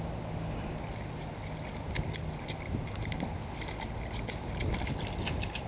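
A terrier pawing and splashing water in a plastic kiddie pool: a quick, irregular patter of small slaps and splashes that grows busier toward the end.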